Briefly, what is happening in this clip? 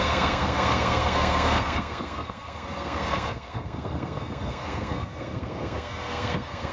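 Sterling L9500 crane truck's Caterpillar C12 inline-six diesel engine running steadily.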